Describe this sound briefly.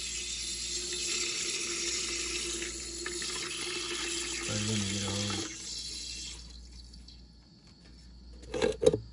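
Water rushing out of a hot water boiler's drain valve into a metal can as the boiler is drained down to zero pressure; the flow grows stronger.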